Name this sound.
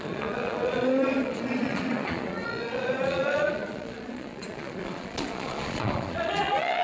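voices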